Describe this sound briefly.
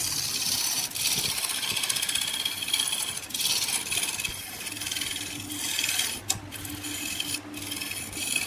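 Wood lathe running while a hand-held turning tool cuts into a large spinning wood blank: a steady scraping of steel on wood over the low hum of the lathe.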